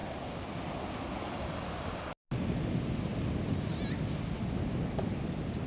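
Ocean surf washing steadily, with wind on the microphone. The sound drops out for an instant about two and a half seconds in, at an edit, and returns louder with more wind buffeting.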